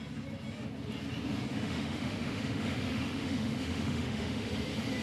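Diesel locomotive rumble and rail noise heard from a moving train, growing louder about one and a half seconds in as it passes a diesel locomotive close alongside.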